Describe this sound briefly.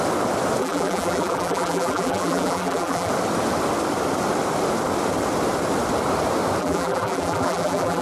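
Steady rush of flowing river water.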